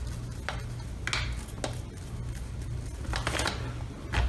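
A stiff brush sweeping and tapping on a glazed ceramic bowl and paper, knocking off excess gold powder: a few light clicks and short brushing scrapes, with a cluster of them a little after halfway. A steady low hum sits underneath.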